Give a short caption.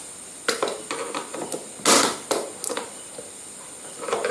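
Irregular clicks and scrapes of a hand tool tightening a cable terminal onto a battery post.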